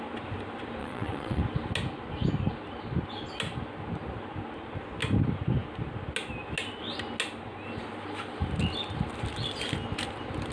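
Several sharp clicks a second or so apart as the red rotary speed knob of a mixer grinder's motor base is turned by hand. Low handling bumps sit over a steady background hum.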